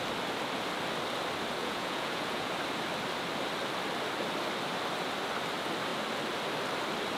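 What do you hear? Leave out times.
A fast, shallow creek rushing steadily over rocks and riffles.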